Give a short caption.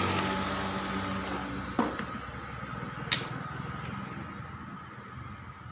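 A motor vehicle's engine running steadily.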